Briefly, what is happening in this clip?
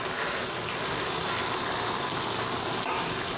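Onion-tomato masala with curd frying and sizzling in a pan.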